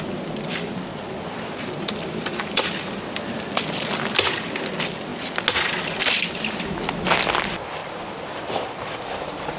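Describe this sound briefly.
Pine boughs being snapped and torn off a tree by hand: irregular sharp cracks of breaking twigs coming in clusters, with needles rustling between them.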